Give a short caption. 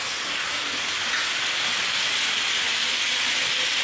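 Märklin H0 model trains running on the layout.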